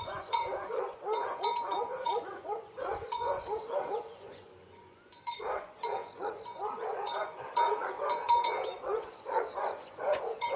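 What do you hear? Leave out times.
Tibetan mastiffs barking in a rapid, overlapping run.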